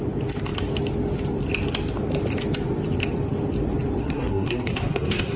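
Sunflower seeds being bitten open: irregular sharp cracks and crunches of the shells, over a steady hiss and faint hum.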